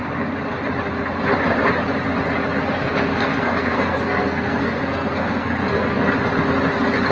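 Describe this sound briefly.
Tata Hitachi ZAXIS 220 excavator working in broken rock.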